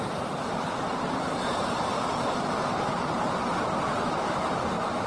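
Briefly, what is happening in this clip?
Freight wagons loaded with containers and tank containers rolling past, a steady rumble of wheels on rails.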